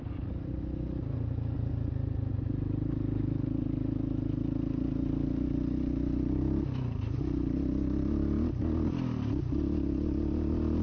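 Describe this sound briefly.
2006 Yamaha Raptor 700R's single-cylinder four-stroke engine running under throttle while riding, its pitch climbing, dropping back and climbing again several times.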